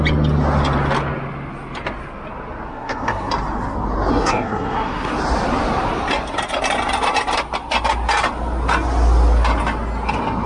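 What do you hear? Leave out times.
Steel wheel dollies being pulled from under a recovery truck and handled on tarmac.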